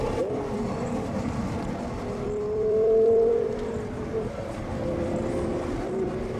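Supercar engine running steadily, with a brief louder swell in its note about two and a half seconds in.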